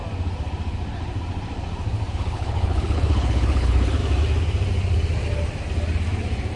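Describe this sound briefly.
Outdoor street traffic.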